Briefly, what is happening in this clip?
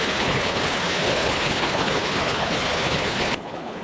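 Waterfall: steady rushing water with no tone or rhythm.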